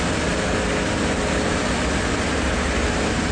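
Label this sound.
traffic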